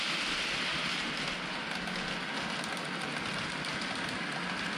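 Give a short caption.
KATO N-gauge 683 series 'Thunderbird' model train running on the layout track: a crackling, hissy rattle of its wheels on the rails with a low steady hum underneath.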